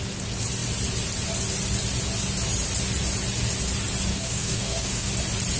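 Heavy rain falling outside, heard from indoors as a steady, even hiss.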